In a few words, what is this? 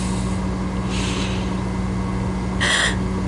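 sniff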